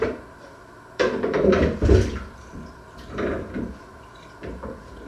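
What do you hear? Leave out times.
Kitchenware being handled at a sink.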